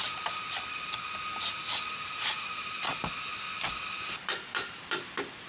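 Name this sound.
machete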